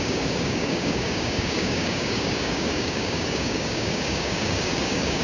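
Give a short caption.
Ocean surf breaking and washing up a sandy beach: a steady rush of noise that swells a little now and then.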